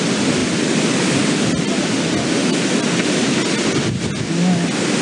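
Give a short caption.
Storm-force wind and heavy rain: a steady, loud rushing noise with no let-up.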